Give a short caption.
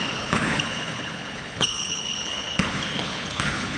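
Basketball shoes squeaking on a hardwood gym floor: many short, high squeaks, with several thuds of a basketball bouncing on the court.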